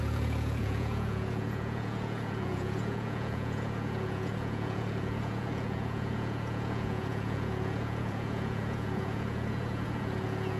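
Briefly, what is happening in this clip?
New Holland 3630 turbo tractor's diesel engine running steadily while pulling a 15-tine cultivator through the soil.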